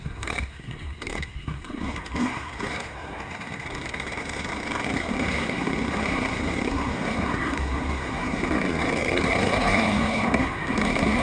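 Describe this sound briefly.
Suzuki RM125 two-stroke dirt bike engine, heard from the bike itself, pulling away from a low, uneven idle and revving up through the gears, its pitch climbing and falling back at each shift.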